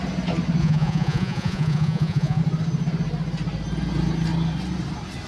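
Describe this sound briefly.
A vehicle engine running close by with a low, pulsing hum.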